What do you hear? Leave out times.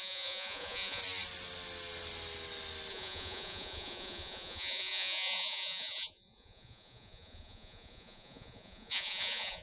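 Hard-drive spindle motor spinning a platter faced with an abrasive disc, with a pencil tip pressed against it: a harsh grinding hiss comes in repeated stretches over the motor's whine, and the whine falls in pitch under the load.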